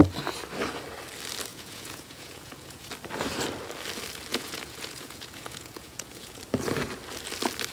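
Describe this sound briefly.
Hands crushing and squeezing crumbled gym chalk chunks and powder: irregular soft crunching and crumbling, with a few sharper crunches.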